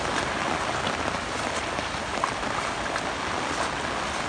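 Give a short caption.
Steady rain falling on a wet, flooded street: an even, constant hiss.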